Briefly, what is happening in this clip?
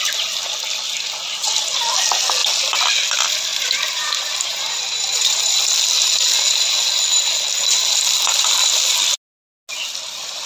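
Potato pakoras deep-frying in hot oil in a wok.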